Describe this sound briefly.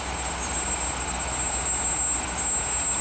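Catenary-installation work train running.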